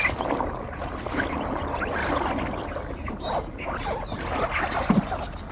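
Water sloshing and splashing, with scattered small knocks and clicks.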